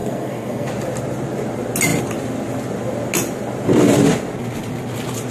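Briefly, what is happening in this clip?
Plastic and foil snack wrappers rustling and crinkling as they are handled on a tabletop.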